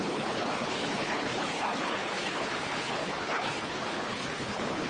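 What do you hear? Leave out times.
Small surf waves washing steadily onto a sandy beach.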